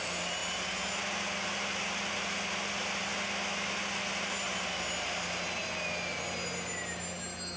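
Mazak Integrex 300-IIIS CNC lathe spindle running at speed with a high whine and a rushing hiss. It reaches top speed about half a second in, holds, then winds down with a falling whine over the last three seconds, over a steady low machine hum.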